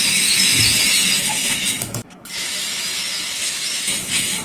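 Steady hiss from a dental high-speed handpiece and its water spray while cutting an access through an amalgam filling, cutting out abruptly for a moment a little over two seconds in.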